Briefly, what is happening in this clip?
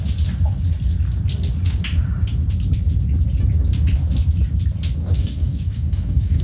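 Shower running, its water spraying and splashing, over a deep low rumble that grows steadily louder.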